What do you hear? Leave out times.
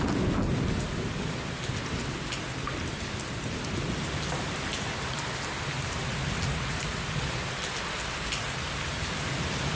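Steady rush and splash of water as white button mushrooms are washed by hand in a glass bowl of water.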